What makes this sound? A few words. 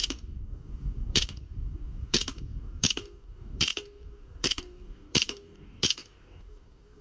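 BB gun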